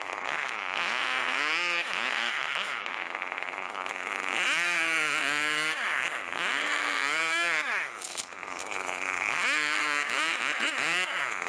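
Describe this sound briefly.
Two-stroke chainsaw revving up and falling back again and again as it cuts limbs off the trunk.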